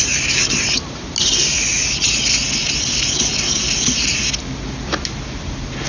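Razor being honed on a wet Shinden Suita Japanese natural whetstone worked with slurry: back-and-forth strokes make a fine, high scraping, with a short break about half a second in. The strokes stop a little before four and a half seconds in, followed by a light tick.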